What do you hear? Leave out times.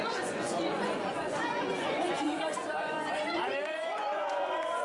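Many voices shouting and talking over one another: rugby players calling out on the pitch, with spectators' chatter around them.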